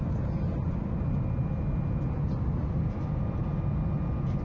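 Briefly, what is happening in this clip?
Steady low rumble of cabin noise inside a Boeing 737 MAX 8 airliner, the drone of its CFM LEAP-1B engines and the air around the fuselage, even in level throughout.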